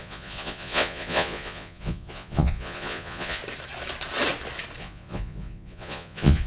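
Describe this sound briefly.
Sealed trading-card boxes and wrapped card packs being handled and torn open, with plastic wrappers crinkling and tearing and short knocks as boxes and packs are set down on the table.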